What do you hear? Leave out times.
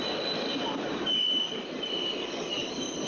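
Reading & Northern T1 #2102 steam locomotive sounding its whistle in several blasts.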